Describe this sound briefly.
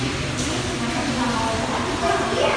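Low voices talking over a steady background hiss.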